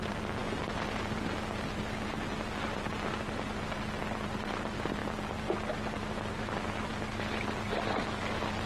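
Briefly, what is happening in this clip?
Steady crackling haze with scattered sharp pops over a constant low hum.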